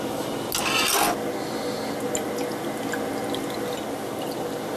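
Whisky poured from the bottle into a glass mug of ice, over a steady background hum of the grill. About a second in there is one short, loud noise.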